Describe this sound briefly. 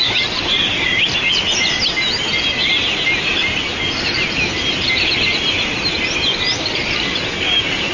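Many small birds chirping, a dense chatter of short, high overlapping calls that goes on without pause.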